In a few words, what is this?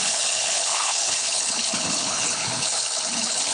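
water tap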